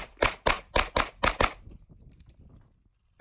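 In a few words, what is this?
pistol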